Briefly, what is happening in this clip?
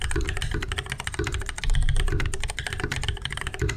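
Fast, continuous typing on a Mechmini2 mechanical keyboard with lubed vintage Cherry MX Black linear switches and a 2 mm copper plate: a steady stream of key clacks.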